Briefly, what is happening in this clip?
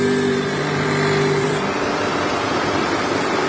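A 1000 mm automatic knife grinding machine running steadily, with a constant motor hum over a rushing noise.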